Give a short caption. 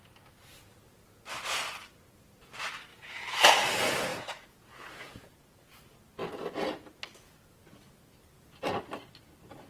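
Plastic building bricks and Technic-style parts being handled and fitted together: irregular bursts of small clicks, snaps and rattling of loose pieces with short quiet gaps.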